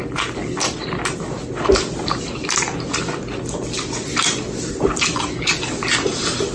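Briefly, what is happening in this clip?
A person chewing a mouthful of noodles with faint, irregular wet smacks and clicks of the mouth.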